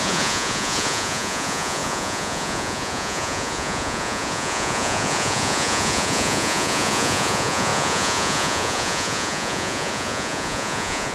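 Ocean surf breaking and washing across the sand at close range: a steady rush of water that swells a little midway and loses its hiss just before the end.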